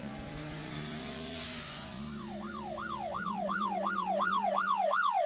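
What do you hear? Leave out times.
Motorcycle engine accelerating, its pitch climbing through several gear changes.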